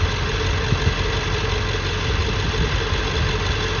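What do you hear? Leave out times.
Vehicle driving along.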